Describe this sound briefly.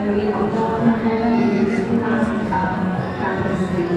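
Welsh Cob stallion neighing, with voices over it.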